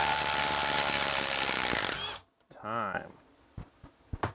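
Milwaukee M12 Fuel brushless impact driver hammering a half-inch lag screw into a log with continuous rapid impacts, which stop abruptly about two seconds in as the screw is driven home. A brief sound and a few faint clicks follow.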